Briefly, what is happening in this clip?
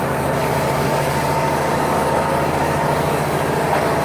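Inside a local train pulling away from a station: a steady motor drone with low humming tones over the rumble of wheels on rail.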